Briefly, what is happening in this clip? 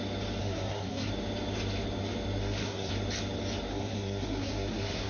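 Front-loading washing machine on its spin cycle: a steady hum of the motor and spinning drum, with a few short, sharp clicks along the way.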